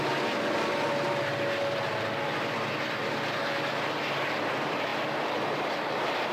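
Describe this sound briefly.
Union Pacific diesel-electric locomotives working a freight train past, a steady engine drone with a whine.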